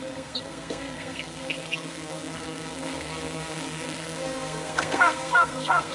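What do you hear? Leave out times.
Steady buzz of a small multirotor drone hovering.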